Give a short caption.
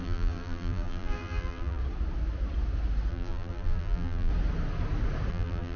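City street traffic: a steady rumble of passing cars on the avenue.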